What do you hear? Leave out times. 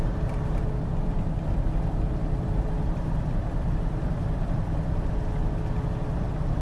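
Steady low drone of a semi truck cruising on the highway, heard from inside the cab: diesel engine and tyre noise running without a break.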